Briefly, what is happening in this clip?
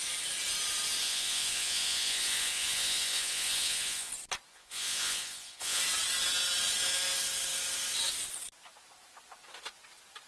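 Jigsaw sawing along the curved outline of a glued-up wooden paddle blade, its motor running with a steady whine.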